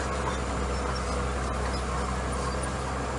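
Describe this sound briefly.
Diesel engine of a small crawler bulldozer running steadily under load as it pushes gravel.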